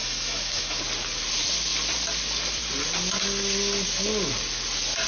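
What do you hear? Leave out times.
Flour, bacon fat and chopped vegetables sizzling steadily in a stainless steel pot while a spoon stirs them: a roux being cooked.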